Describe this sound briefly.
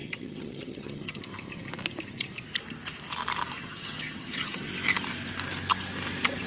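Close-up eating sounds: a man crunching and chewing crispy fried crabs and raw cucumber, with many sharp crunches that come in quick runs. Birds chirp in the background.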